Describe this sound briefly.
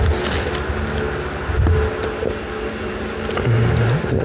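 Small plastic toy bricks being handled and fitted together: a few sharp plastic clicks and dull bumps against the table, over a steady low buzzing hum.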